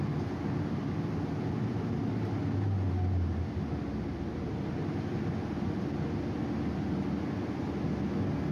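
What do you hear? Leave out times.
Cabin sound of a 2015 Gillig 29-foot hybrid bus under way: its Cummins ISB6.7 diesel and Allison H 40 EP hybrid drive running steadily over road noise.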